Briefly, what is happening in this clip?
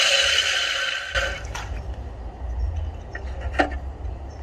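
DeWalt DWS780 305 mm sliding mitre saw starting up with a rising whine and running through a cut in a 4x4 tanalised treated fence post.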